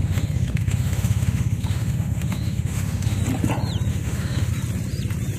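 Newly hatched quail chicks peeping faintly from the grass: about half a dozen short, high, falling peeps spread out over several seconds. A hand rustles through the grass stems underneath.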